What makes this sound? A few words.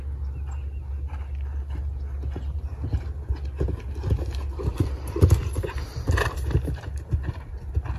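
horse hooves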